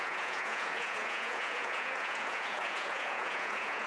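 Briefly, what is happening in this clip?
Audience applauding: a roomful of people clapping, loud, dense and steady.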